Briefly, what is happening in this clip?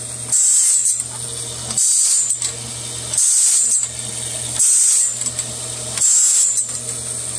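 Automatic band-blade sharpener grinding the teeth of a sawmill bandsaw blade.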